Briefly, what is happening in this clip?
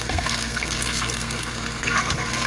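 Yellow jack fillets frying in oil in a pan, a light steady sizzle and crackle.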